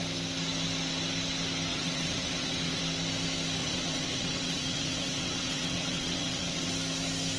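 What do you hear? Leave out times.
Roku-Roku Sanyo HC-658 vertical machining centre running under power: a steady machine hum with two steady low tones and a low pulsing throb beneath.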